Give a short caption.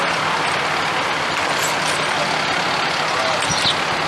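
Steady outdoor background noise at a roadside, with a low steady hum and a few faint, short bird chirps.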